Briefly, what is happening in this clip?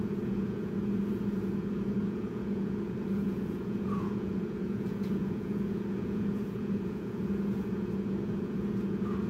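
A steady low mechanical hum.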